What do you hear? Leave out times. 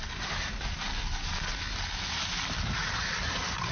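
A paper napkin crinkling and a cardboard pizza box being handled, a run of small scrapes, rustles and clicks, with chewing mixed in.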